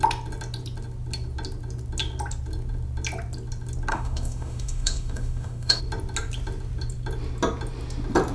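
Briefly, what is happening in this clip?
Water dripping slowly from a tap into a cooking pot in a sink.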